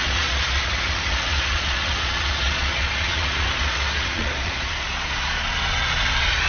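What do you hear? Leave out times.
Pressure washer's engine running steadily under the continuous hiss of the water spray from the rinsing wand.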